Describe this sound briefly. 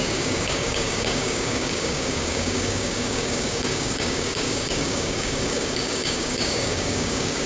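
Light hammer taps on a hot mild-steel spiral lying on the anvil face, flattening the coil.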